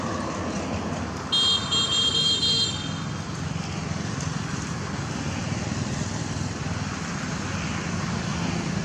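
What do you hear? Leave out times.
Steady road traffic noise from passing vehicles.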